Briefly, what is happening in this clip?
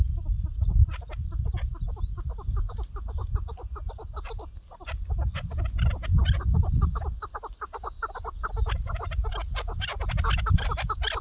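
Chukar partridges calling.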